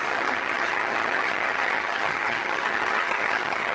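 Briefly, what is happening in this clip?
Large audience applauding: it breaks out all at once and keeps up steadily as thick clapping.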